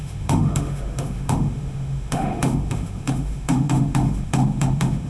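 Stylus tapping and clicking against a touchscreen whiteboard while writing: an irregular series of light ticks over a low steady hum.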